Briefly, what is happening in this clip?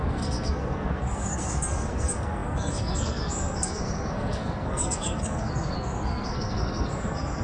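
Small songbirds chirping and singing, many short high calls and trills overlapping without a break, over a steady low background rumble.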